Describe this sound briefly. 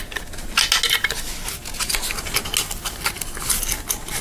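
Irregular metallic clicks and rattles as a coiled steel recoil spring and buffer are handled and pushed into the buffer tube of a Colt 9mm AR-type carbine's lower receiver.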